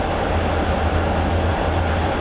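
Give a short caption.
Interior of a TTC Bombardier T1 subway car running between stations: a steady rumble of wheels on rail and running gear, heard from inside the car.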